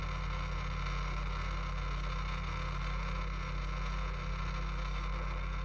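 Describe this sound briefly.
Boat motor running steadily while underway: a constant, even drone that holds the same pitch throughout.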